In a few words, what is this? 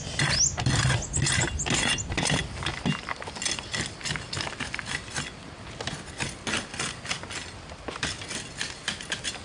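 knocking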